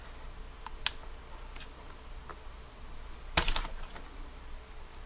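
Scattered light plastic clicks and taps as fingers work the keyboard ribbon cable free of its connector inside an Acer Aspire One netbook, with a sharper cluster of clicks a little past halfway.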